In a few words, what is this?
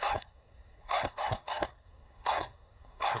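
airsoft gun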